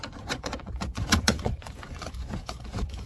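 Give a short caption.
Irregular small clicks, taps and rattles of hard plastic dash trim, with a hand screwdriver working a small screw in the center console panel.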